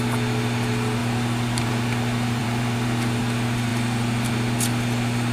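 Steady low electric hum of a bench machine, with a couple of faint light ticks as the metal reballing stencil is handled.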